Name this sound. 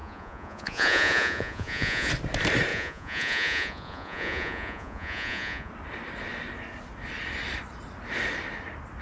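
breathing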